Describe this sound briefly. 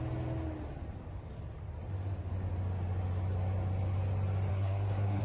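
Heavy truck's diesel engine heard from inside the cab, pulling under load. Its note climbs and drops back in steps as it changes gear.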